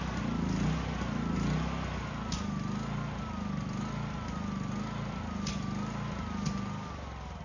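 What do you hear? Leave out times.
North Star E420 420cc fuel-injected small engine running just after starting.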